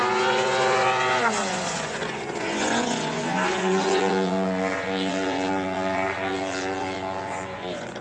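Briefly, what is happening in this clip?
Radio-controlled model airplane's propeller engine buzzing overhead. Its pitch climbs.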